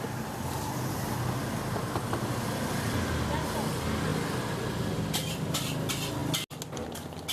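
Brown wrapping paper crinkling in short rustles as it is folded around portions of fried rice, mostly in the last few seconds. Underneath, a steady low engine-like rumble and background voices.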